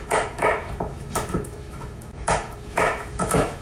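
Kitchen knife chopping a wax crayon into chunks on a wooden cutting board: a string of sharp knocks at an uneven pace, with a pause of about a second in the middle.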